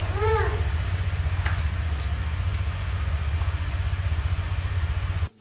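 Fork stirring a mashed tofu mixture in a glass bowl, with a few light clinks of the fork against the glass, over a steady low hum. The hum cuts out half a second before the end.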